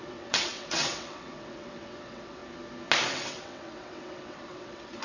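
Stick-welding arc from a Daesung MIG-120SE inverter welder in MMA mode, set to 100 amps with a 2.6 mm electrode, struck in four short bursts of arc noise with spatter, the third the loudest. A faint steady hum runs underneath.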